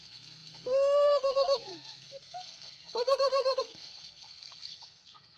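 Native chickens clucking in two quick runs of repeated calls, one about half a second in that opens with a held note, and another about two and a half seconds in.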